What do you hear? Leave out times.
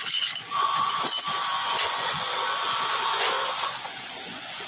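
Red-hot steel hammer head being quenched in a bucket of water for heat treatment: a steady sizzling hiss and bubbling as the glowing metal boils the water.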